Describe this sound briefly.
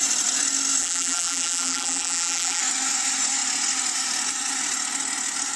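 Automatic circular seam welding machine welding around a rotating gas tank shell: the steady hiss and crackle of the welding arc over a constant machine hum with a few fixed tones.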